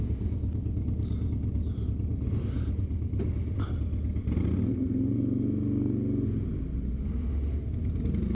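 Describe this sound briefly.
2007 Harley-Davidson Night Train's Twin Cam 96 V-twin running as the bike pulls away and rides at low speed. The revs rise and fall several times as it goes up through the gears.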